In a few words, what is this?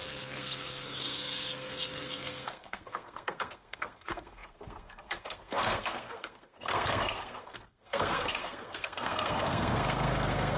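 angle grinder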